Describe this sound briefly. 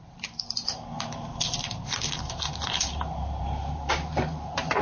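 Scissors snipping open small rubber balloons.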